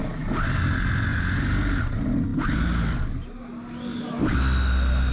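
Electric motor of a small 3D-printed OpenRC car whining under throttle in three bursts, the first about two seconds long and the others shorter, with a low rumble of the car running over the concrete floor, heard from a camera mounted on the car.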